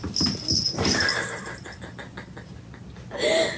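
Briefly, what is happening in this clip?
Domestic cat calling.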